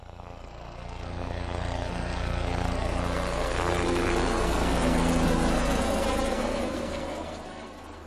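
An aircraft flying past: a low engine drone that swells up from silence, peaks about four and a half seconds in, then fades away.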